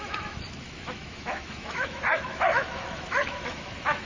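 Doberman dog giving a run of short, high yips and whines, about six of them in the second half.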